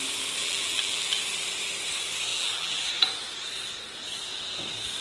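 Marinated chicken pieces sizzling in a hot frying pan as a spatula scrapes them in from a glass bowl and stirs, with a steady frying hiss and a few sharp spatula taps, the loudest a little over three seconds in.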